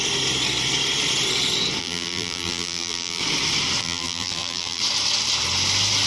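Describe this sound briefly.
Diesel engine of a CASE backhoe loader running steadily as it works its front bucket to tip out a load of rubble.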